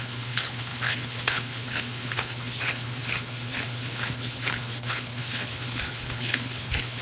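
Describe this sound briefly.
Cabbage and bacon frying on high heat in a cast iron skillet.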